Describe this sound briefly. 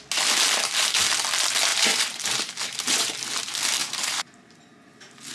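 Packaging crinkling as it is handled, in loud stretches that start and stop abruptly.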